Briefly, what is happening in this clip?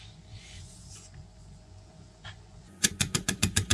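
Kitchen knife chopping spring onions on a cutting board.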